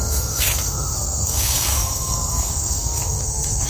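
Steady, high-pitched insect chorus over a low rumble.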